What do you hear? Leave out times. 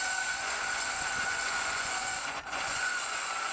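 Hilti SCM 22-A cordless metal-cutting circular saw cutting through two 32 mm rebars laid together: a loud, steady grinding whine of the blade under load.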